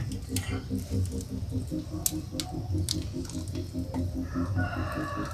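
A few light metal clinks from a ladle and a sinker mould as molten lead is poured, with a rooster crowing faintly about four and a half seconds in.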